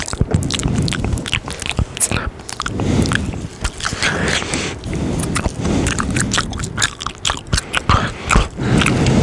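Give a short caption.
Close-miked gum chewing and wet mouth sounds: a dense, irregular run of smacks and clicks, made right against the microphone.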